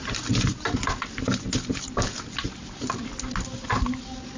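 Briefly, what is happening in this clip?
Wooden spatula beating thick, sticky choux pastry dough in a stainless steel saucepan.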